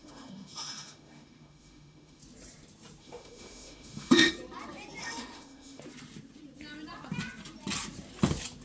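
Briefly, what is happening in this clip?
Metal pots, pans and dishes clanking and scraping on a concrete floor as they are gathered and stacked.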